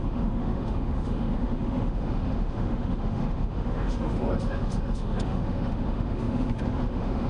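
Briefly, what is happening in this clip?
Steady road and engine noise of a car driving at cruising speed, heard from inside the cabin: a constant low rumble of tyres and engine.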